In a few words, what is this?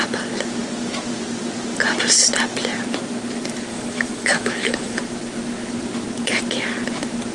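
whisper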